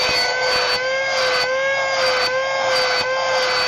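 Small cordless handheld car vacuum cleaner running: a steady, high motor whine whose pitch wavers slightly a few times as it is held and tested.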